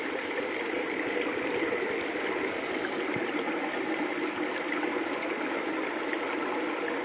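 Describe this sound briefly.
Underwater ambience recorded on a scuba dive: a steady rushing water noise.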